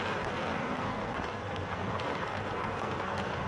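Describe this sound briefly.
Model train running on the layout's track: a steady rushing with many small clicks of wheels over rail joints as coaches pass close.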